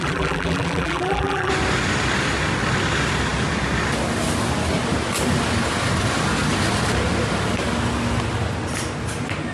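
Steady road traffic noise, with one sharp knock about five seconds in.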